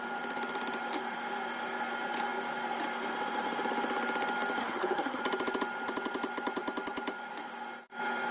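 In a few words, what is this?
electric motor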